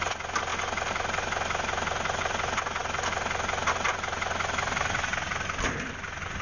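Isuzu Panther's 2.5-litre diesel engine idling steadily. About five and a half seconds in, the bonnet is slammed shut with a single thud, and the engine sounds slightly quieter after that.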